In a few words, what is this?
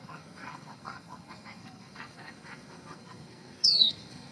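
animal call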